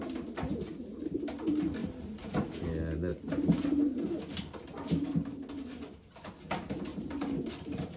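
Homing pigeons cooing, with repeated sharp wing slaps and scuffling as two cocks fight over a nest box in their breeding cages.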